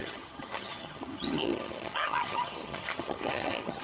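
A few short, faint animal calls in quick succession about halfway through, over quiet outdoor background.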